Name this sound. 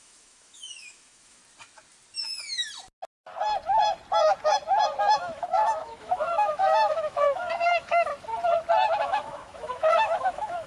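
waterfowl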